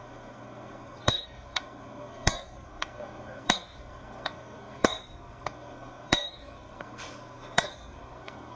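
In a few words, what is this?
sledgehammer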